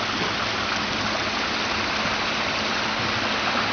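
Steady rushing noise with a faint low hum underneath.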